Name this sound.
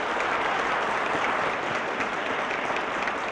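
applause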